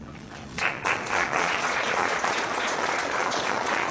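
Audience applauding, breaking out suddenly about a second in and then continuing at a steady level.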